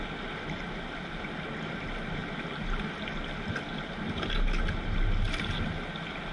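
Shallow river riffle rushing steadily over stones, with a few brief splashy knocks around four and a half to five and a half seconds in and once more near the end.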